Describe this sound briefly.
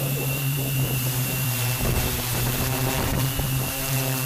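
Multirotor drone's electric motors and propellers humming steadily, with a thin high whine above the hum; faint overall.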